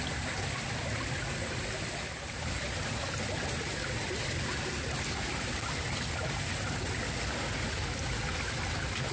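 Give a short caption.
Small ditch stream flowing steadily, a low, even sound of running water.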